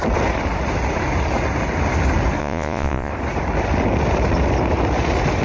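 Wind buffeting the microphone over the low rumble of a car driving along the road, with one short thump just after the start.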